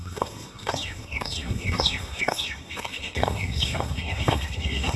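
A flock of birds calling: many short chirps, each falling quickly in pitch, repeated throughout. A low rumble runs underneath and grows stronger about three seconds in.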